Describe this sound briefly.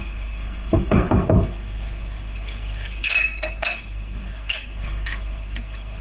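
Wooden spatula knocking and scraping against a nonstick frying pan as udon noodles with prawns and vegetables are stir-fried, in irregular taps over a faint sizzle.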